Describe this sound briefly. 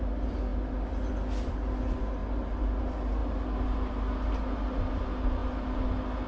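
A steady low mechanical hum with a steady mid-pitched tone over it, and a few faint knocks and rustles of people moving about.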